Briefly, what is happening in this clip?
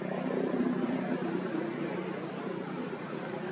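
Road traffic.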